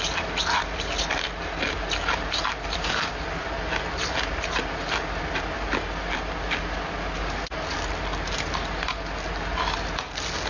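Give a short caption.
Freezer frost being chewed close to the microphone: dense, irregular crunching of ice that goes on without a break.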